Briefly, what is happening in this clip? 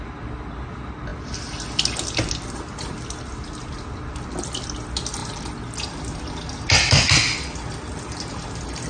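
Kitchen faucet running with its aerator removed.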